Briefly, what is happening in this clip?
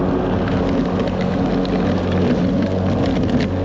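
Ryobi 40V brushless electric lawn mower running steadily at a constant pitch, motor and blade humming, with scattered sharp clicks throughout.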